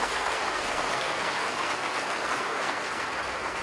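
Large audience applauding, dense clapping that holds steady.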